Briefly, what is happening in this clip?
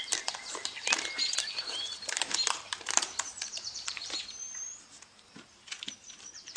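A plastic piping bag crinkling and crackling as it is handled.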